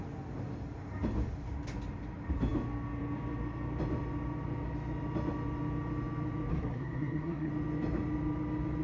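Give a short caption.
Tosa Kuroshio Railway 8000 series diesel railcar running, heard from inside the car: a steady engine and transmission drone over rolling wheel noise.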